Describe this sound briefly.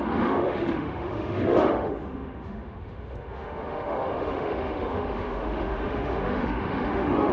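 Eurofighter Typhoon fighter jet passing in afterburner.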